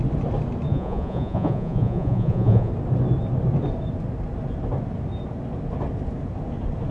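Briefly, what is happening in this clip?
Running sound of a JR Central HC85 hybrid diesel-electric train heard from on board at speed.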